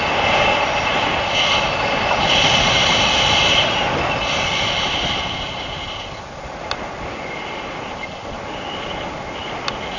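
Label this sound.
wind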